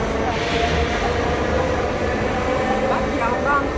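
Marmaray electric commuter train moving alongside the platform as it pulls out: a steady low rumble with a steady hum over it.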